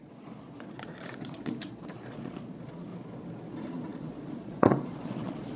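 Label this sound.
wire cutters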